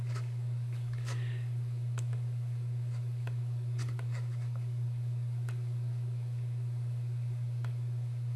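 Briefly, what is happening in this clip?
A steady low hum runs throughout, with a few faint, widely spaced clicks of a computer mouse.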